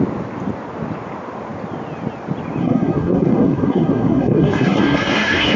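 Wind buffeting the microphone in uneven gusts. About four and a half seconds in, a babble of many distant voices rises over it.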